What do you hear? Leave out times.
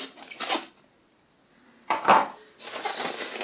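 Polystyrene packaging tray being handled, with rubbing, scraping and rustling in several short bursts.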